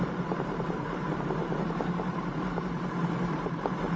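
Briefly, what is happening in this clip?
Outdoor rain ambience: a steady wash of noise with many scattered small drop ticks over a steady low hum.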